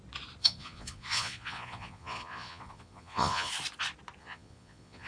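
Pages of a paperback photobook being turned by hand: faint paper rustling and rubbing with small clicks, and one louder page swish a little past halfway.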